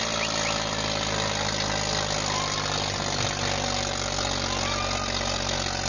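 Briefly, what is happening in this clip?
Tractor diesel engine running steadily.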